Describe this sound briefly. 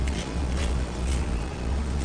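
Uncapping scraper scratching wax cappings off a honeycomb frame in many short, irregular scrapes.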